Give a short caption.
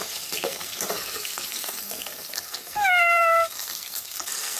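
Pieces of climbing perch (ukabi) sizzling as they fry in hot oil in a wok, with a steady hiss.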